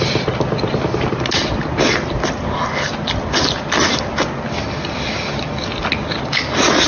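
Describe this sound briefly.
Close mouth sounds of a person biting and chewing cooked octopus tentacles.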